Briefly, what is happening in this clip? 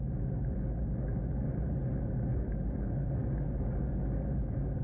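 Steady low rumble of a bicycle ride picked up by a camera mounted on the bike, with a few brief clicks or rattles along the way.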